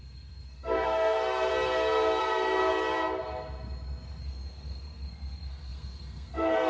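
Horn of a passing main-line freight train sounding a chord: one long blast of about two and a half seconds, then a shorter blast about three seconds later. The low rumble of the moving train runs underneath.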